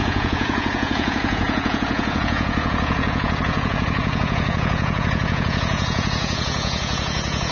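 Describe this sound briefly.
Large belt-driven circular saw bench running steadily, its blade ripping lengthwise through sengon logs. The cutting noise changes several times as the wood is fed through in separate passes.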